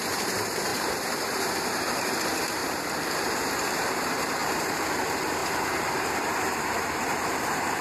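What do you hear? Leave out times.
New Holland TX-series combine harvester running and cutting grain maize through its corn header: a steady, even mix of engine and threshing noise.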